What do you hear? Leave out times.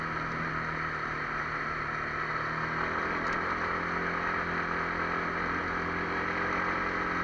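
Kymco MXU 300 ATV engine running steadily under way, its pitch holding nearly level with small dips and rises now and then as the throttle changes.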